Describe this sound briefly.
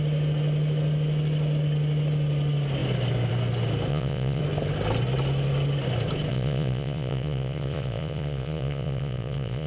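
Jeep Cherokee XJ engine running as the Jeep crawls off-road, heard from under the vehicle, its note stepping up and down in pitch as the throttle changes.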